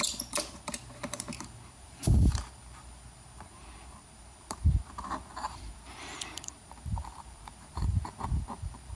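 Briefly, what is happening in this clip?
Scattered light clicks and taps of a hand handling and feeling at the screwless battery door on the underside of an ION Block Rocker Max speaker.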